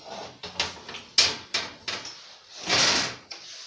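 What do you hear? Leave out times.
Parts of a dismantled LED TV being handled and laid on a sofa: several knocks and clatters.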